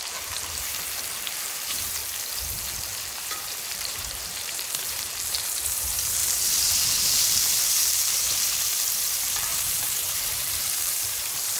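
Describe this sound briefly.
Butter and steaks sizzling steadily in a hot cast iron skillet on campfire coals, with a few light clicks of metal tongs against the pan.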